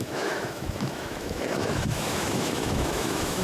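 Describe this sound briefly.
Skis turning through deep powder snow.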